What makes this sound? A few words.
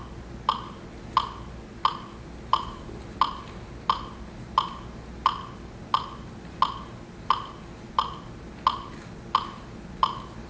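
metronome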